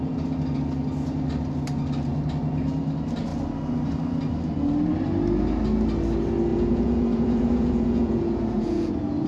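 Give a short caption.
Iveco Cursor 8 compressed-natural-gas engine of an Irisbus Citelis 18 articulated bus running at standstill.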